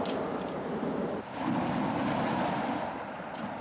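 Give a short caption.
Small sea waves washing in and out over a pebble beach, swelling and falling in several surges, with wind buffeting the microphone.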